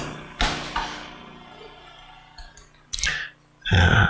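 A computer mouse clicked: one sharp click about half a second in and a fainter one soon after.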